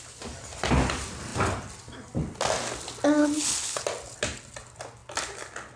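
A hand squishing and squeezing a large batch of lumpy borax-and-glue slime in a plastic container: irregular wet squelches and crackles.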